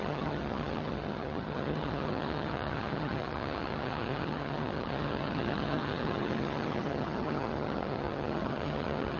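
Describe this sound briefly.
Rushing whitewater of a river rapid at 1600 cfs, a steady, loud churning of water, with waves splashing close against the bow of a packraft.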